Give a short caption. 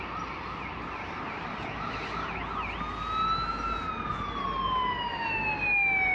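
Police siren on the race escort: a fast warbling yelp.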